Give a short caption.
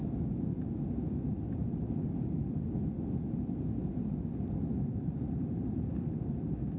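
Jet airliner cabin noise during the climb after takeoff: engines and airflow make a steady low rumble that does not change.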